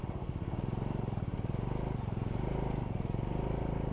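Bajaj Dominar 400's single-cylinder engine running steadily under load as the motorcycle climbs a steep, rough off-road stretch.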